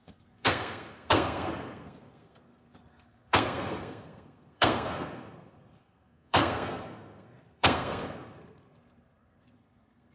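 Six gunshots in an indoor shooting range, fired by other shooters while the magazine is being loaded. Each is a sharp crack with a long echoing decay. Two come close together about half a second in, and the rest follow at uneven gaps over the next seven seconds.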